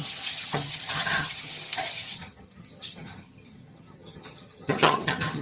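Spaghetti and tomato sauce sizzling in a frying pan while a utensil stirs and tosses it. The sizzle drops away about halfway through, and a few sharp clatters follow near the end.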